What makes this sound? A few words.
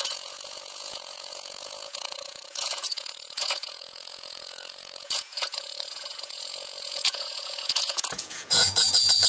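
file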